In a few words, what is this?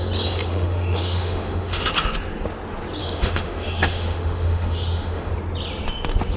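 footsteps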